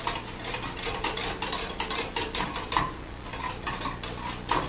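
Wire whisk stirring pudding in a pot: a quick, uneven run of clicks and scrapes of the wires against the pot.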